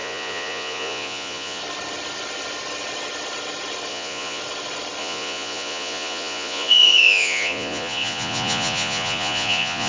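Enshu 609DD-1 milling machine's spindle driving an end mill through a metal plate, a steady whine with several held tones. About six and a half seconds in, a short, loud falling whine, after which the cutting turns into a lower, pulsing drone.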